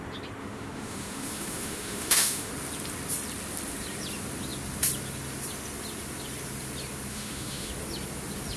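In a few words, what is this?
water spray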